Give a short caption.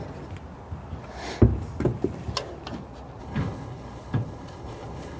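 Diamond-plate truck toolbox being shifted by hand on the pickup's bed rails: a series of irregular knocks and clunks, about seven in all.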